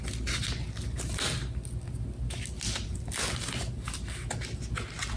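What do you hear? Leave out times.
Plastic packaging and paper stuffing crinkling and rustling as a new handbag is unwrapped by hand.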